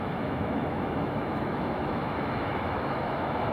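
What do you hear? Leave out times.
Boeing 777 jet engines on final approach and landing: a steady jet noise with a faint whine on top.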